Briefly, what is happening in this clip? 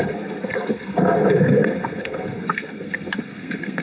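Muffled underwater sound picked up by a submerged camera.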